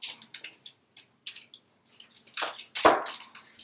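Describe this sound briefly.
Gloved hands crumpling and gathering butcher paper and scraps: irregular crinkling and rustling.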